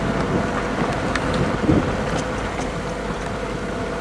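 Steady engine and road noise from inside a slowly moving car, with a faint steady hum.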